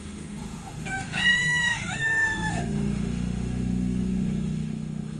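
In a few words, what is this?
rooster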